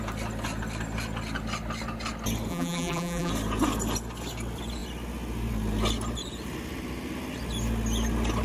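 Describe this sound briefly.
Crawler bulldozer's diesel engine working under changing load, with rapid metallic clanking and high squealing from its tracks.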